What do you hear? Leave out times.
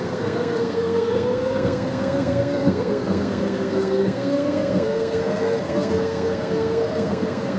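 Double-decker bus engine and road noise in a road tunnel, played back sped up, with pitched tones that slowly rise and fall.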